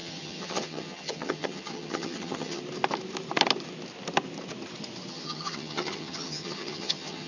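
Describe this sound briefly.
Plastic and rubber clicking and rattling as an engine air intake tube is worked into place by hand: irregular small taps and scrapes.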